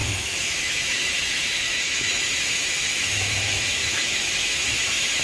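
A steady high-pitched hiss, with a few brief, faint low thuds or grunts near the start, about three and a half seconds in, and at the end.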